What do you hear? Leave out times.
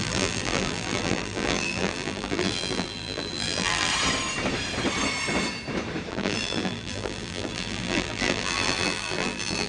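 Freight cars of a CSX mixed freight train rolling past, their wheels clicking over the rail joints, with high-pitched steel wheel squeal coming and going as the train takes the curve.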